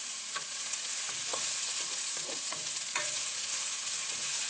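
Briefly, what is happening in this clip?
Sliced shallots and garlic sizzling in hot oil in a stainless steel pot. The sizzle starts suddenly as the shallots hit the oil, and scattered clicks and scrapes come from a wooden spatula stirring against the pot.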